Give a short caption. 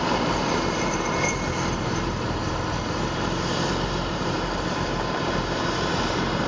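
Vohl VL-350 loader-mounted snow blower working, its 350 hp John Deere engine droning steadily under load with the rush of snow being thrown.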